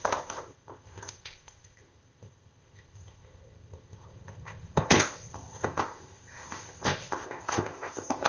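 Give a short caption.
Double-sided tape being pulled from its roll, snipped with scissors and pressed onto a plastic magnetic frame: scattered small clicks and rustles.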